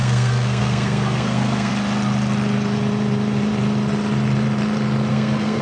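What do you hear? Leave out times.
Monster truck engine running at steady speed as the truck drives along the track, a loud, deep, even drone.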